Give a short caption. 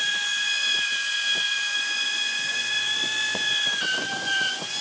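Electric power tool running on wood: a steady high-pitched motor whine whose pitch sags and wavers as it comes under load.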